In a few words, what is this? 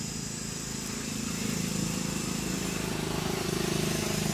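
engine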